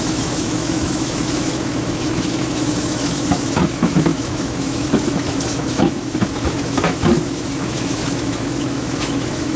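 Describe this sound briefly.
Hand-washing dishes: tap water running into a stainless steel sink, with scattered knocks and clatter of a cutting board and pans against the sink.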